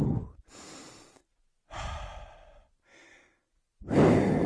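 A man breathing hard from exertion during a single-leg balance exercise. Loud exhales come at the start and about four seconds in, with softer breaths between, close to a headset microphone.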